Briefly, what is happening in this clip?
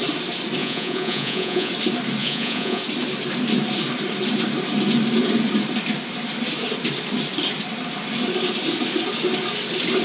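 Kitchen tap running into a stainless steel sink while something is rinsed by hand.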